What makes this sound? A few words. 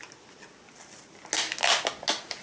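plastic film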